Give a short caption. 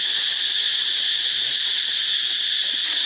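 Steady chorus of insects, a high, even buzzing that does not change. A few faint, brief lower calls come through it now and then.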